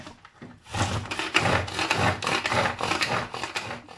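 Pull-cord manual food chopper worked in a run of quick pulls from about a second in, its spinning blades rasping through hard-boiled eggs.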